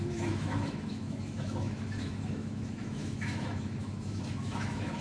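A steady low background hum, with a few soft, brief rustles of rice paper and fingers on a metal tray as a spring roll is rolled by hand.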